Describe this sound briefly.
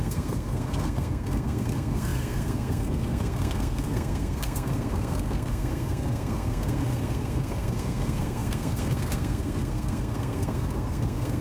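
Steady low rumble of a car driving, at an even level throughout.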